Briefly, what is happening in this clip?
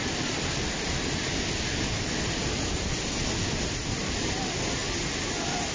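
Loud, steady rush of river water flowing over a concrete weir and down the rocky stream bed.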